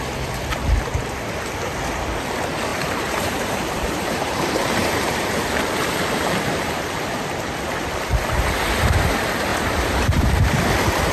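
Lake waves washing onto the shore: a steady hiss of water. Gusts of wind thump on the microphone several times in the last few seconds.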